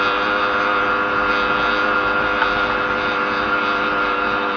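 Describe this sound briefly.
Small two-stroke race moped engine at high revs, heard from the rider's own bike.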